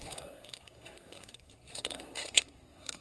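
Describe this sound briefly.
Steel via ferrata carabiners clinking and scraping along a steel safety cable as a climber moves hand over hand.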